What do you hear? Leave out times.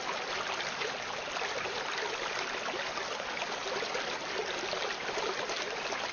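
Muddy rainwater runoff from a cloudburst rushing steadily along a flooded dirt track.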